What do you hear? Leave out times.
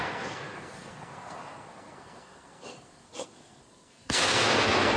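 A homemade 3-inch maroon shell firing.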